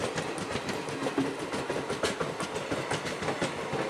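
ICF passenger coaches rolling slowly by, their wheels clicking and knocking irregularly on the track, several knocks a second over a steady rumble.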